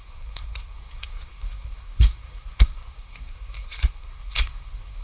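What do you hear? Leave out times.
Handling noise from an M16-style airsoft rifle: a scatter of light clicks and rattles.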